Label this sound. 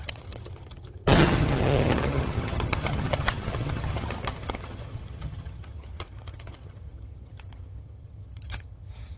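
gunshot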